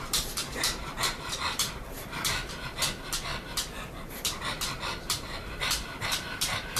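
Pug panting faintly in short, quick breaths, several a second.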